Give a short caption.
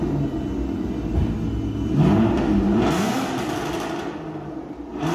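Aston Martin DB9's V12 engine being revved in a series of short blips, about five, its exhaust note rising and falling each time.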